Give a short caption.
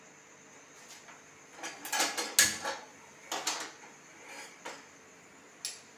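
Cookware clattering: a frying pan knocked down onto a gas stove's grate and small bowls clinking on a plate, in a string of separate knocks and clinks.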